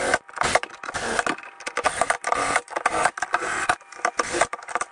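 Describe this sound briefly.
Screws being turned by hand with a screwdriver into the plastic case of a jump box, and the case being handled.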